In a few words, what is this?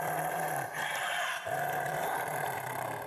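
growling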